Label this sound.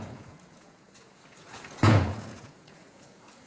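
thud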